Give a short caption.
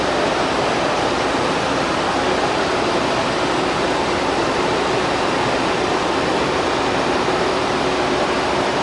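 Steady, loud mechanical noise of machinery in a machine shop.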